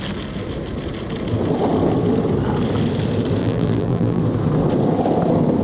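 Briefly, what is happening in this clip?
Skateboard wheels rumbling steadily over concrete, picked up close to the board.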